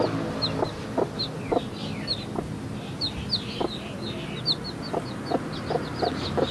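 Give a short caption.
Two-day-old chicks peeping, a constant run of short, high, falling cheeps, while the mother hen clucks low and softly among them.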